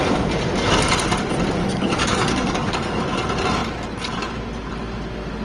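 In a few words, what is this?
vehicle engine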